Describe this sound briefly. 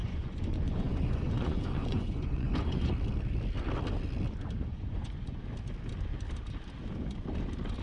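Downhill mountain bike rolling fast over a rough dirt trail: a steady rumble of tyres and wind buffeting the microphone, with frequent clicks and rattles from the bike over bumps.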